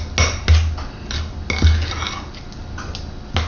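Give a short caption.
Metal spoon clinking and scraping against a ceramic bowl while stirring and mashing deviled-egg yolk filling.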